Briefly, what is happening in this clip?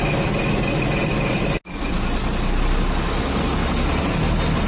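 Engine and road noise heard from inside a moving truck's cab: a steady low rumble.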